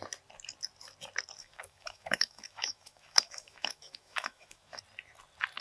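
Close-miked chewing of a mouthful of soft cake coated in chocolate sauce, full of sharp, irregular wet mouth clicks and smacks. The loudest click comes about three seconds in.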